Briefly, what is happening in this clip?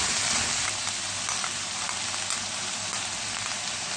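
Peas, carrots and onion sizzling in oil in a non-stick wok while a silicone spatula stirs them, a steady frying hiss.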